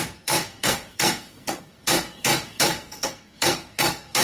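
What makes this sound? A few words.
hammering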